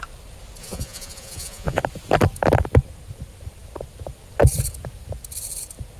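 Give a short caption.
Scattered small clicks and knocks.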